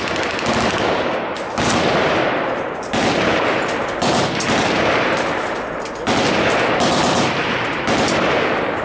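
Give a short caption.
Many machine guns on a firing line shooting at once: overlapping bursts and long strings of automatic fire, almost without a break.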